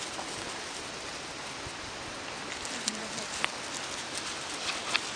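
Dry leaf litter rustling and crackling underfoot on a forest floor, a steady patter with scattered sharp crackles and twig snaps.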